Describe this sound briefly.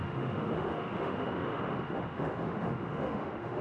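F/A-18F Super Hornet's twin General Electric F414 turbofans running at taxi power.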